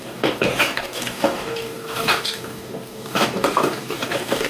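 Forks clinking and scraping on plates, with a plastic takeout bowl handled and set down on a glass tabletop: a scatter of light clicks and knocks.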